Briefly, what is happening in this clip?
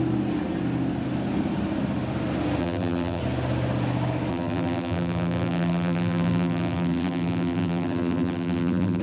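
Sea Ray 260's engine running steadily under power with the rushing splash of churned-up waves.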